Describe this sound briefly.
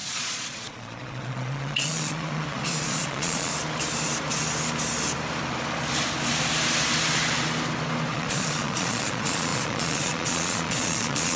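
Aerosol can of light gray enamel spraying in many short bursts of hiss, with a few longer passes, as a motor housing is painted.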